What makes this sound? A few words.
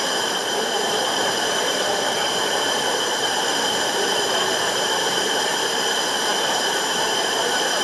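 electric actuators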